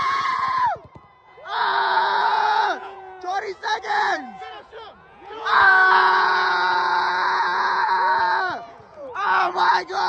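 People shouting from the mat side in long, held cries, several in a row with short breaks between them.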